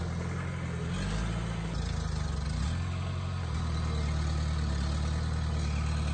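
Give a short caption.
Diesel engine of a Komatsu D20P bulldozer running steadily under work.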